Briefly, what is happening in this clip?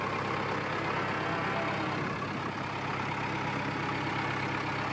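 1983 John Deere 2040S tractor's diesel engine idling steadily.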